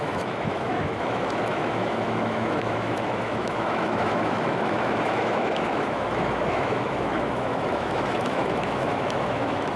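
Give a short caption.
Storm-driven harbour water washing over a flooded wharf.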